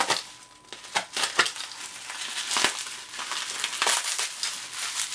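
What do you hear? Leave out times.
Bubble wrap crinkling, with a string of sharp pops, as a Stanley knife slits open a bubble-wrapped parcel.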